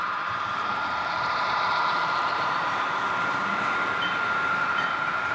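HO-scale model freight train running on the layout, a steady whine over rolling noise.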